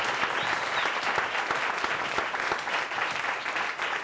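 Audience applauding steadily: dense clapping from many hands.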